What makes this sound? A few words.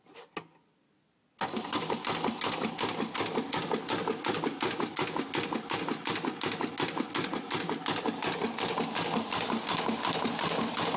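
paper folder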